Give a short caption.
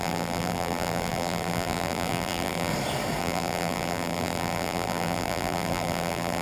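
Camp stove burner running with a steady hiss under a pan of melting wax and kerosene.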